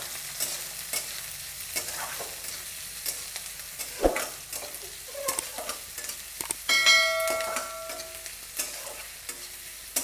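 A metal spatula stirring and scraping chopped onion and green chilli sautéing in oil in a metal kadhai, with a light sizzle and repeated scrapes against the pan. About seven seconds in, a metallic ring sounds for over a second.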